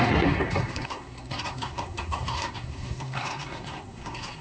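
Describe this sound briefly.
Nails being driven into OSB roof sheathing on wooden rafters.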